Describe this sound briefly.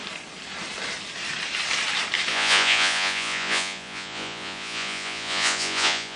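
Paper wrapping rustling and crinkling irregularly as hands pull it open.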